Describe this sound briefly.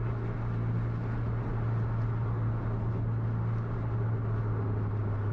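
Steady low engine drone and road noise heard from inside a vehicle travelling at speed on a highway.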